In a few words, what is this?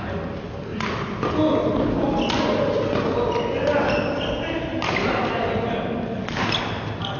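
badminton rally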